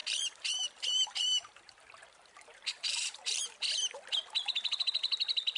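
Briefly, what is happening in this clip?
Cucak jenggot (grey-cheeked bulbul) calling harshly.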